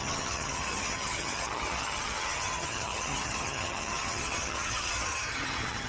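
Electric miter saw running steadily as its blade cuts across a wooden board.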